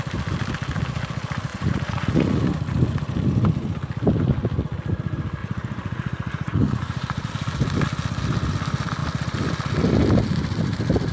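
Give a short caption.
Wind buffeting the phone's microphone: a continuous low rumble that swells and drops in irregular gusts.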